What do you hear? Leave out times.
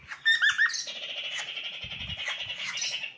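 Pet lovebirds chirping.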